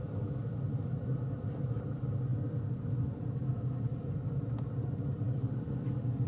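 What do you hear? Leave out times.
A steady low rumble of an idling engine.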